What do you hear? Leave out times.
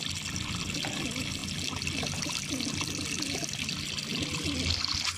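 Water running down the long drinking trough of a racing-pigeon transport trailer as it is filled, a steady trickling rush.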